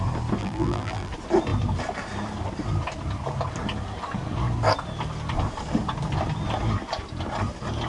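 Domestic pigs, a sow and her piglets, grunting in a run of low, repeated pulses, with scattered short rustles and clicks from piglets rooting in straw.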